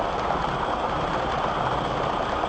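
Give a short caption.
Model trains running on the layout's track close by, a steady noise of wheels and motors.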